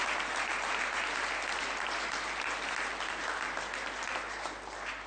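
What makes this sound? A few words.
applause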